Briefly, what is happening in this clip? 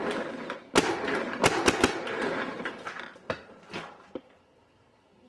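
Airsoft guns firing in long rapid bursts, a dense clatter of shots. Faint scattered clicks come first.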